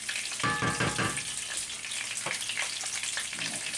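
Sausages frying in a pan with a steady sizzle. About a second in there are a few quick knocks with a short ring: the wooden spoon stirring the sauce striking the metal pot.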